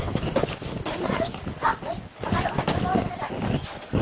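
A length of printed dress fabric rustling and flapping as it is lifted, spread and shaken out by hand for folding. Faint, irregular, with a faint voice-like sound in the background near the end.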